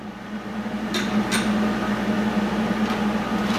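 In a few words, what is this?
machine hum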